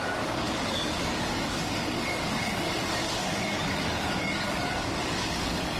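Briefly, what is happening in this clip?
Double-stack intermodal freight train cars rolling past steadily: a continuous loud rumble of steel wheels on the rails.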